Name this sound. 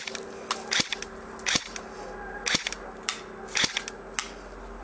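airsoft pistol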